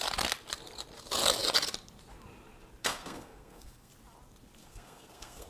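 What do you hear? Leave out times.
Paper-wrapped rustic wire being handled and pulled off its coil: two short, faint crinkly rustles.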